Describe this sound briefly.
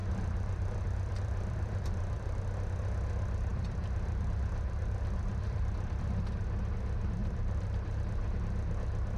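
Beechcraft Musketeer's single piston engine and propeller running steadily at taxi power, a loud even drone heard from inside the cabin.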